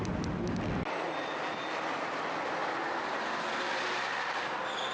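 Street traffic noise. About a second in, the low rumble cuts off abruptly, and a vehicle passing close by builds up to its loudest about four seconds in.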